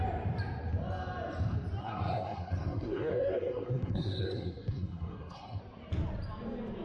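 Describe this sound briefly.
Live basketball play in a large echoing sports hall: the ball bouncing, shoes squeaking on the wooden court, and players shouting.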